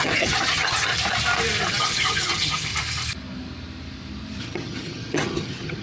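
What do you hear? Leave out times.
Golden retriever panting close to the microphone, mixed with snatches of a man's voice.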